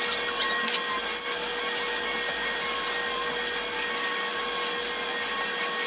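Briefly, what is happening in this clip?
Deerma VC25 cordless stick vacuum running steadily as it is pushed over a rug and floor: a constant motor hum with a higher whine that changes pitch now and then. A few short sharp clicks are heard along the way.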